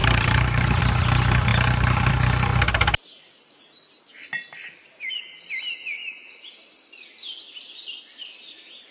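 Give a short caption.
A tractor engine running at a steady pitch, cutting in and out abruptly several times, with birds chirping in the quieter stretches between.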